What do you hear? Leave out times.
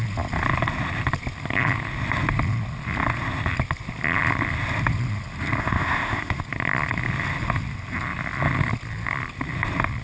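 Kayak paddle blades dipping and pulling through calm river water, with water splashing and lapping against the hull of an Immersion Research whitewater kayak.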